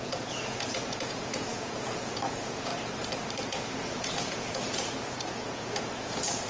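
Light, irregular clicks of a pen stylus tapping on a tablet while handwriting, over a steady faint hiss.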